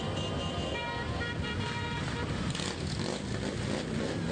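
A group of cruiser motorcycles riding slowly past, their engines running together in a steady low drone. A horn sounds over them for about the first two seconds.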